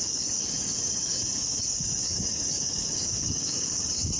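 Insects chirring in the riverbank grass: a continuous high-pitched trill that holds steady throughout, with a few faint low rustles beneath.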